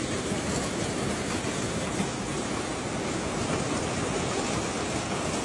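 Storm-force wind blowing with driving rain, a steady dense rushing roar buffeting the microphone. It drops out for an instant near the end.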